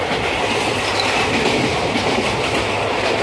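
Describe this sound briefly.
Steady running noise of a passenger train moving at speed, heard from inside a carriage at a barred window: wheels on the rails and rushing air, with no let-up.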